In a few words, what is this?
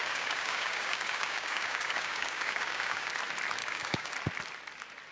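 applause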